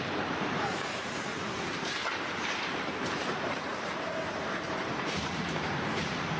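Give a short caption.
Hockey game play in a rink: a steady rumble of noise with scattered sharp clacks.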